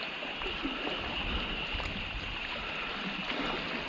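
Small waves lapping and trickling among shoreline rocks as a steady faint wash, with a few light clicks and some low wind rumble on the microphone.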